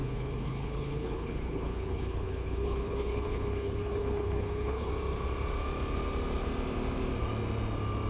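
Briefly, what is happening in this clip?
Adventure motorcycle's engine running under way, its revs rising and falling again and again, over steady noise.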